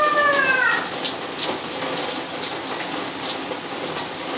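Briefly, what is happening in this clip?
Steady rain falling on paving and leaves.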